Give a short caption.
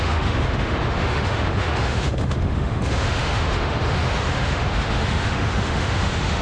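Heavy wind noise buffeting the microphone of a rider on a 2020 Yamaha MT-07 at highway speed: a loud, steady rush with a deep rumble.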